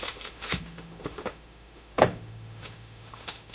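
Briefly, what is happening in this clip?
Hands opening a trading-card box and tearing open a card pack: crinkling and tearing of the wrapper in three spells, with sharp clicks and taps of cardboard and cards in between.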